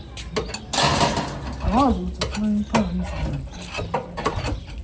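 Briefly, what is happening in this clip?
Metal clicking and clanking from a car's scissor jack being cranked up and the wheel bolts being worked with a wrench during a wheel change.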